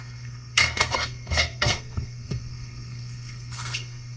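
A few small sharp clicks and light rattles of small objects being handled on a workbench, then a short rustle near the end, over a steady low hum.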